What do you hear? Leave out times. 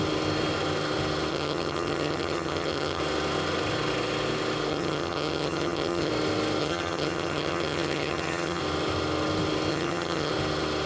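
A 1:10 scale model of a Burckhardt Compression reciprocating compressor running, giving a steady mechanical hum with several held tones.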